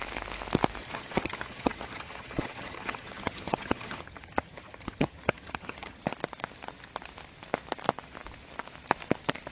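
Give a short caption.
Rain falling.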